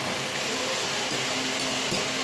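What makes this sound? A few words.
ladle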